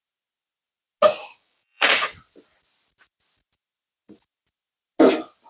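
A man coughing twice, about a second apart, then a few loud short voice sounds near the end, with dead silence in between.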